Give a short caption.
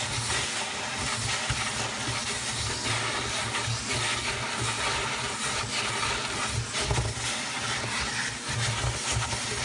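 Shop vacuum running with a steady rushing hiss as its hose sucks ash and soot off the firebox floor of a wood-burning stove.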